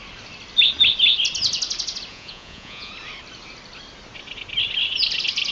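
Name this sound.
songbird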